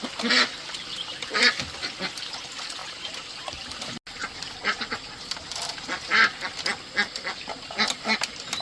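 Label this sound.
duck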